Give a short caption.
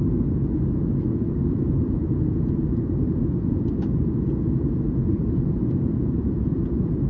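Boeing 737-800 cabin noise in flight: a steady, low rumble of airflow and engine noise heard inside the cabin.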